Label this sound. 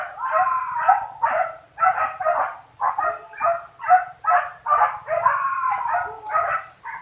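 dog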